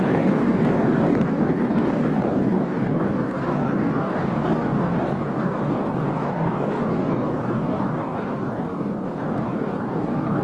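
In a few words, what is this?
wind noise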